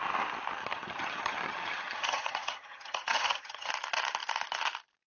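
Plastic bag of Purina Friskies dry cat food crinkling as it is tipped, with kibble pellets rattling into a plastic bowl. The clicks of falling pieces come thicker in the second half, and the pouring stops suddenly near the end.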